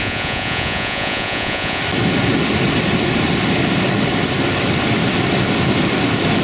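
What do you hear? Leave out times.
Fast mountain stream of white water rushing over and between rocks, a steady rush of water.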